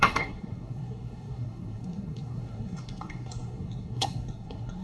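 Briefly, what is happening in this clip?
Scattered light clinks and taps of glass lab beakers and a plastic weighing boat being handled during rinsing with a dropper.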